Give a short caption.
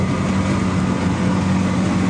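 Outboard motor of a bamboo fishing raft running steadily under way: a continuous low hum under a hiss.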